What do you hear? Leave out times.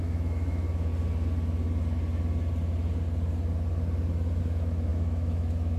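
Western Star vacuum excavation truck running at work, its Weichai diesel engine and vacuum system making a loud, steady low drone.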